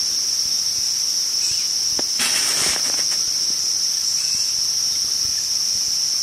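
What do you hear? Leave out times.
Steady high-pitched insect chorus.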